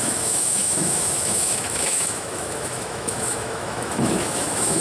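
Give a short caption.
Dry hay rustling and scraping on concrete as a small child gathers it and drops it into a plastic tub.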